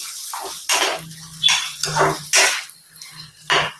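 Steel spatula stirring and scraping a stir-fry of chopped onion, green chillies and curry leaves in a nonstick pan, heard as a string of short, faint scrapes, about six of them in the last three seconds or so.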